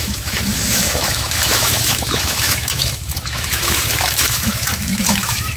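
Hands splashing and squelching in shallow muddy water, with water trickling and a few short sharp clicks, over a steady low rumble.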